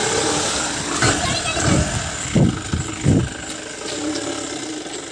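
Jeep driving through deep mud puddles on a dirt track: its engine running under load, with mud and water splashing and a few heavy low surges about one and a half to three and a half seconds in.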